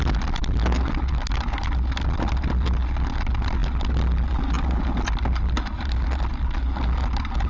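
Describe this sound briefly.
Mountain bike riding fast down a rocky dirt singletrack: a constant rumble of wind and vibration on the microphone, with dense rattling and clicking of the tyres over loose stones and the bike shaking.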